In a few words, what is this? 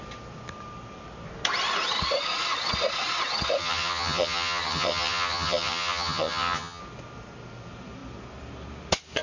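engine starter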